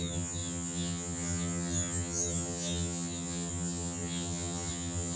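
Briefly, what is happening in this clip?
Steady high-pitched insect drone.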